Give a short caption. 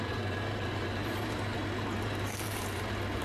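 Chewing a bite of homemade pizza with a crispy top crust: a few faint crunches.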